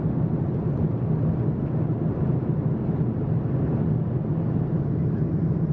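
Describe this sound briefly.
Steady airliner cabin noise of a Boeing 787-9 in cruise, a low even rush of airflow and engines heard from inside the cabin.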